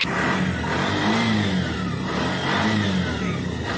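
Four-stroke auto-rickshaw engine running and revved up and back down twice, cutting off suddenly at the end.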